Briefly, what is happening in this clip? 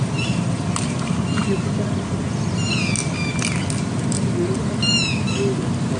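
Bird calls.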